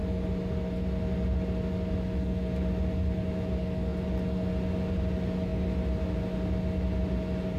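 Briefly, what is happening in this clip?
Cabin noise inside an Embraer E175 taxiing: a steady hum from its idling GE CF34 turbofans over a low, uneven rumble, with no change in power.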